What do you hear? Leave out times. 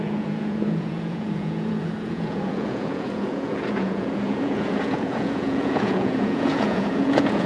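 Motorboat engine running steadily with a low drone, over wind and water noise.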